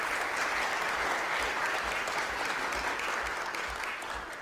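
Audience applauding, steady clapping from many hands that begins to thin out near the end.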